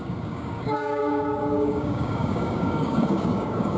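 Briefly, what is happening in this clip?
Passenger train hauled by a diesel locomotive.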